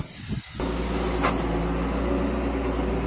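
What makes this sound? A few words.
truck engine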